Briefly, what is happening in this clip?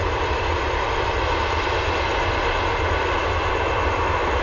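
Jet airliner engines running at a steady, low power as the aircraft taxis.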